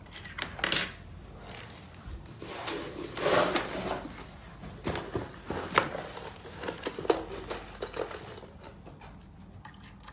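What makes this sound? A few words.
key clamp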